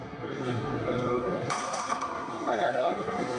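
A heavily loaded barbell's steel plates clink once with a sharp metallic knock, about halfway through, during a set of heavy hip thrusts.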